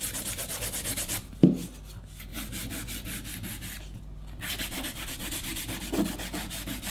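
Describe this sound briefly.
Hand-held nail file rubbing back and forth across a sculpted acrylic nail, in long runs of quick filing strokes broken by short pauses.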